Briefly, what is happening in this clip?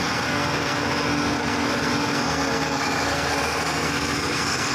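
A Hyundai Robex 330LC-9S crawler excavator running steadily at work, its diesel engine and hydraulics making a continuous hum.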